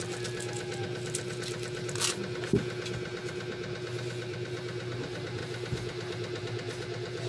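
Pepper shaker shaken over chicken wings with a few light ticks, then a single sharp knock about two and a half seconds in as it is set down on the table. Under it runs a steady low hum of a small motor.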